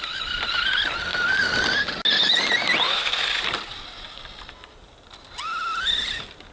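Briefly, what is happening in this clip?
RC monster truck's motor whining in a string of short throttle bursts, the pitch gliding upward in each.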